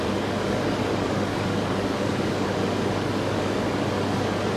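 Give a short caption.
Steady rushing noise with a low, even hum underneath.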